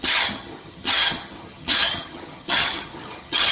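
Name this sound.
breathing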